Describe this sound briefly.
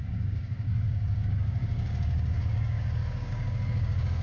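TasRail diesel-electric locomotives (TR09, DQ 2011 and TR07) climbing a grade under load with a freight train.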